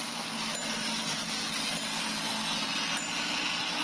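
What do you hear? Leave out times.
Small battery-powered electric motor and gear mechanism of an antique coin-operated moving model locomotive running steadily. A few clicks come first.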